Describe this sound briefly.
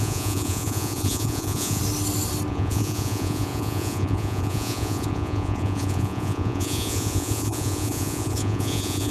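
Wood lathe motor humming steadily while sandpaper is pressed against a spinning wooden drawer knob. The sanding hiss breaks off and returns many times as the paper is lifted and pressed again.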